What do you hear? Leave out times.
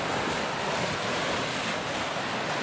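Small ocean waves breaking and washing up a sandy beach in foam, a steady rushing surf.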